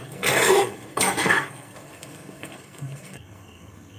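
Steel spoon stirring thick chicken curry gravy in a non-stick kadai: a click and then two short scraping strokes in the first second and a half, then quiet.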